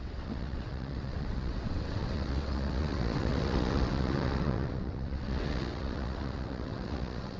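Ocean surf washing on a beach, with wind rumbling on the microphone. A wave swells up and is loudest around the middle, then falls away.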